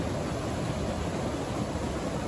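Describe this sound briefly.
River water rushing over a low-head dam's weir.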